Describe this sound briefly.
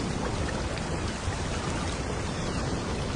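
Small sea waves lapping and washing over a pebble shore, a steady rushing hiss of water.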